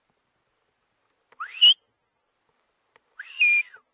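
Two short, loud whistles made close to the scope's microphone. The first slides quickly up in pitch, about one and a half seconds in. The second, near the end, rises, holds briefly and falls away.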